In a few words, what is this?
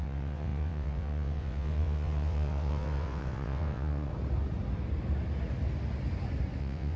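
ambient rumble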